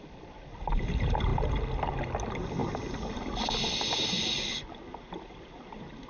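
Scuba diver breathing through a regulator underwater: a bubbling, gurgling exhalation starting about a second in, then a hissing inhalation a little before the four-second mark.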